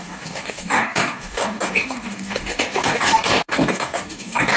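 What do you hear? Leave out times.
Table-tennis rally: the celluloid ball clicks sharply off the paddles and the table top in an irregular run of hits.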